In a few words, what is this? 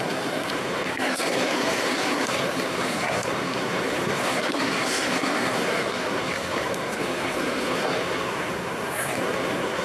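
water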